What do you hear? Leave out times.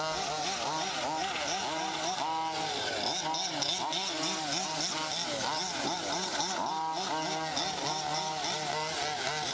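Two-stroke petrol engines of 1/5th-scale RC cars running hard on a dirt track, repeatedly revving up and dropping back as the cars accelerate and slow, with more than one engine heard at once.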